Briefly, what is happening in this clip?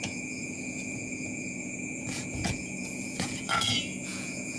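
A few sharp metallic clinks and knocks from the refrigerant charging gear (manifold gauge set, refrigerant can on its tap valve, hoses) being handled.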